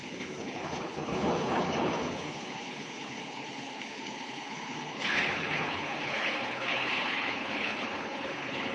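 Motorized aluminium rolling shutter running, its slats rattling over the steady hum of the shutter motor. The rattle gets louder and brighter about halfway through.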